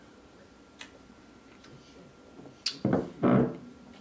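A man drinking beer from a glass: quiet while he sips, then a sharp smack about three seconds in and two short, loud sounds as he finishes the sip.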